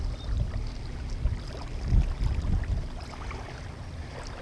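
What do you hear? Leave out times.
Wind buffeting the microphone.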